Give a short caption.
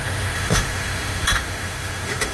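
About five sharp clicks or knocks at uneven intervals, over a steady low hum.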